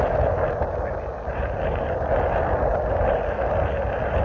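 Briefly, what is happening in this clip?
Truck hauling a loaded trailer at low speed: a steady engine drone and rumble.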